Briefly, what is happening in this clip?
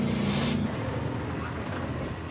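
Steady street traffic noise.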